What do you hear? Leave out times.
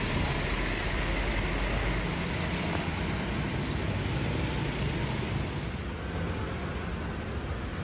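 Large sleeper coaches' diesel engines running as they pull out, a heavy low rumble with traffic noise.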